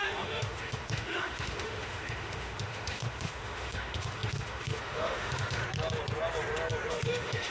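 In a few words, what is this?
football kick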